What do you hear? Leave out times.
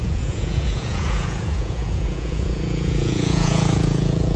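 Busy street traffic of motorbikes and cars running steadily.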